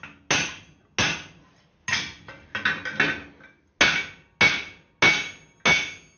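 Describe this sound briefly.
Blacksmith's hand hammer striking tooling held against a red-hot 4140 steel axe head on a steel swage block.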